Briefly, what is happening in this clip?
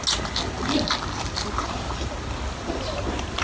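A person chewing and biting mouthfuls of fried chicken and rice, with scattered short sharp clicks and smacks.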